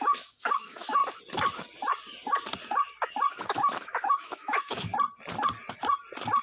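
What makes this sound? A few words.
waterhen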